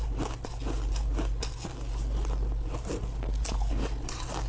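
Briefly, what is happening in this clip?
Close-up crunching and chewing as hard freezer ice chunks coated in buckwheat are bitten and crushed between the teeth, with a dense run of cracks and crackles.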